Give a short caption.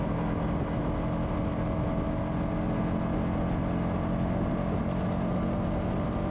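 Honda FourTrax Foreman ATV's single-cylinder engine running under way at a steady trail speed.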